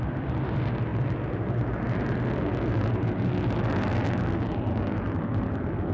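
Fighter jet engine noise from a jet flying overhead: a steady, deep rumble with a crackly top that grows strongest about three and a half seconds in.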